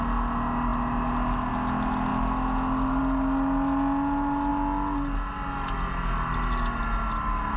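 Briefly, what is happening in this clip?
Porsche Cayman S flat-six engine heard from inside the cabin on track, pulling under throttle with its note climbing slowly.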